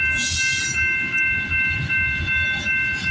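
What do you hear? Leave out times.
Double-stack container freight train rolling past: a steady rumble and clatter of wheels on the rails, with several steady high tones held over it and a couple of brief hisses.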